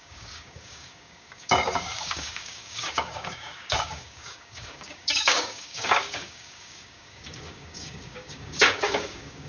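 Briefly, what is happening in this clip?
Kitchen prep clatter: a stainless-steel mesh colander and bowl clink and knock against the counter and cutting board as cut cabbage and greens are scooped into them, in several irregular bursts.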